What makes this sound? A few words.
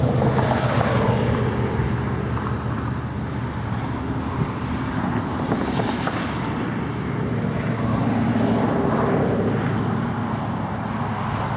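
wind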